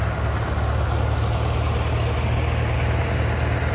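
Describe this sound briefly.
Vintage tractors, among them a blue Fordson Major, a grey Ferguson and a red Massey Ferguson, driving past one after another with their engines running in a steady low note. The pitch sweeps as each machine goes by.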